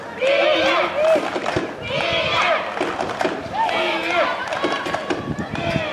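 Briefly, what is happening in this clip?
Footballers' voices shouting and calling to each other on the pitch.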